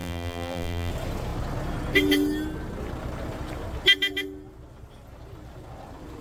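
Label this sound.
vehicle horn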